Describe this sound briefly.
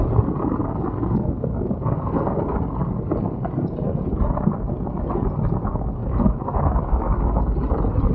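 Polini Thor 130 single-cylinder two-stroke paramotor engine running steadily in flight, heard as a low rumble mixed with wind buffeting the microphone.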